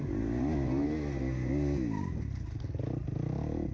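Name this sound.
dirt bike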